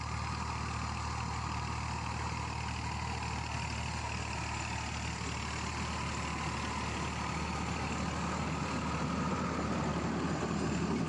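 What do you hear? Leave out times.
Diesel tractor engine running steadily while pulling a rotavator that churns and chops the soil.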